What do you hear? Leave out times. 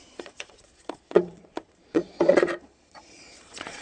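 Hands working in a car engine bay: scattered clicks and knocks of parts and fasteners being handled during a strip-down.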